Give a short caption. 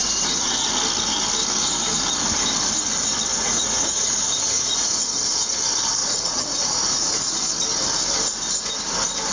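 Tractor-drawn John Deere 560M round baler running with a steady high-pitched squealing hiss.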